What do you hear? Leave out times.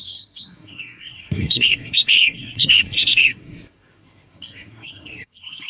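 Female red-whiskered bulbul calling, the kind of recording played to excite male bulbuls.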